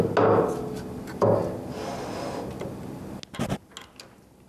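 A heavy steel milling vise set down on a milling machine's metal table: two loud metal clanks about a second apart, each ringing briefly. A few quick light clicks follow near the end.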